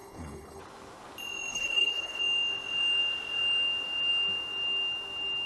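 A small metal chime or bell is struck about a second in and rings on as one clear high tone, slowly dying away.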